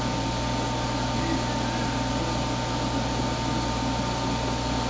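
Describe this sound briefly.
Steady low electrical hum and hiss with a thin steady high whine, unchanging throughout, with no distinct sound event.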